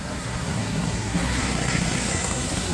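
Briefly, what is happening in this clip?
Car engines running as vintage and sports cars drive past one after another, with a steady low rumble.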